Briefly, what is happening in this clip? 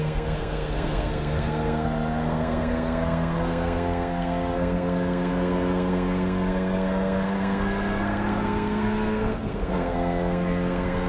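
Racing car's engine at full load, heard from inside the cabin.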